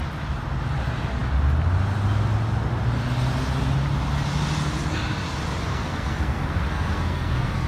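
A motor vehicle's engine running nearby: its low hum grows louder about one and a half seconds in, rises slightly in pitch, then eases off around five and a half seconds in, over steady outdoor background noise.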